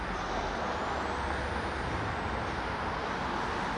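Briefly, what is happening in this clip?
Road traffic.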